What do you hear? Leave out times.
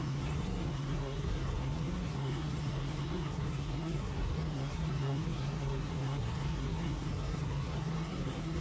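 Helicopter in flight: a loud, steady drone with a strong low hum and a few fainter steady tones over a wide rushing noise.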